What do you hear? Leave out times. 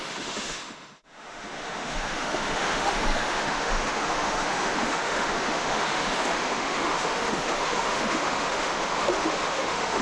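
Shallow stream water running steadily over rocks.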